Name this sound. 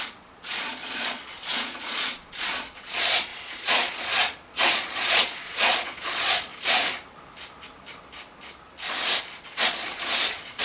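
servo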